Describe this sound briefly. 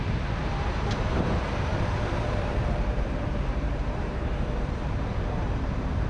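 Steady low rumble of traffic and vehicle engines, with wind buffeting the microphone.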